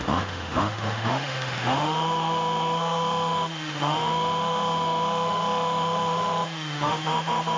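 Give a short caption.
Ryobi 26cc brush cutter's two-stroke engine firing up and idling.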